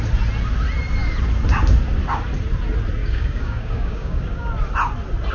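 A dog barking four short times over background voices and a low steady rumble.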